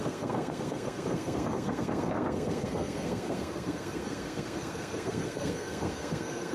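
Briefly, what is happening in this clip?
Steady rumble of an express train on the move, heard from aboard.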